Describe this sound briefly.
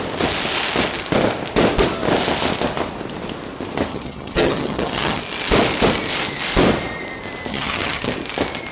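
Fireworks going off: many bangs and pops in quick, uneven succession.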